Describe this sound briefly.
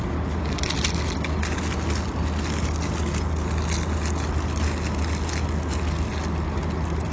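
Steady low rumble of engine and travel noise inside a vehicle's cabin, with a few light clicks and rustles now and then.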